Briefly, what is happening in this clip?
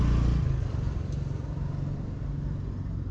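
Road traffic: a steady engine hum.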